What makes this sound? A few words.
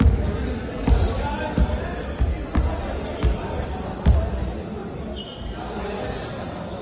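basketball bounce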